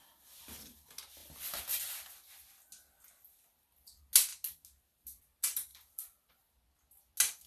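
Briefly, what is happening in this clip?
Irregular sharp snips and clicks from hand grooming tools working on a dog, with soft rustling in between.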